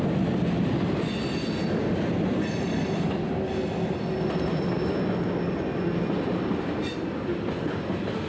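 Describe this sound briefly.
CSX freight train cars rolling past close by: a steady rumble and clatter of wheels over the rails, with thin wheel tones ringing now and then.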